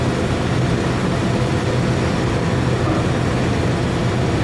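Steady low mechanical hum under an even rushing noise, unchanging throughout with no distinct events.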